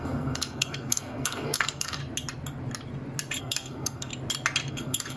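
A metal spoon scraping and clinking against glass as thick mayonnaise is scooped out of a small glass into a glass bowl: many short, irregular clicks, several a second.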